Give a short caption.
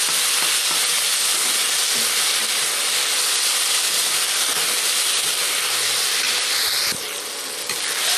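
Chopped tomatoes and onion paste sizzling in hot oil in a kadhai, stirred with a spatula that scrapes the pan now and then.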